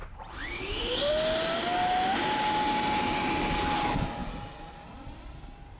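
Electric ducted fan of a 3D-printed RC F-35C jet spooling up with a rising whine, then holding a steady high pitch at full throttle. Just after four seconds in it drops away sharply as the model is launched and flies off, the whine carrying on faintly.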